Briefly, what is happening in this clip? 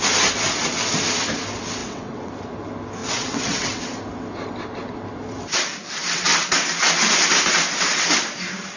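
Thin plastic bag crinkling and rustling in short bursts as a cat moves in and paws at it, over a steady low hum.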